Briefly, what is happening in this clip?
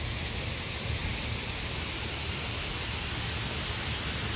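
Waterfall pouring down a rock cliff close by.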